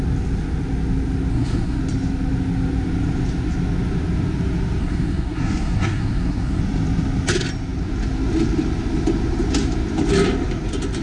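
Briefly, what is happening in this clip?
Steady low rumble.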